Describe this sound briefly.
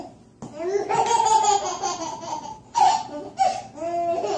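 A baby laughing in repeated high-pitched bursts of giggles and squeals.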